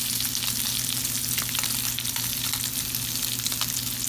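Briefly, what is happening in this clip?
Bacon frying in a pan: a steady sizzle of hot fat with frequent crackles and pops.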